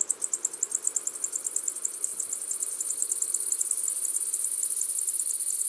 aubignan, vinese field, crickets
In the morning time nearby a vines field. The sun already hot. Mellow wind and the sound of the crickets.
international ambiences - topographic field recordings and social ambiences